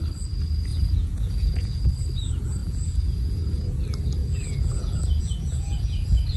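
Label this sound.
insect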